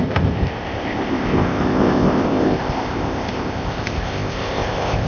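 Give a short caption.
Sea surf breaking and washing over a rocky shore, with wind buffeting the microphone.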